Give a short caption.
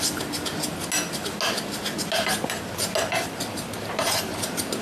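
Wooden spatula scraping and knocking against a frying pan while stirring desiccated coconut as it toasts.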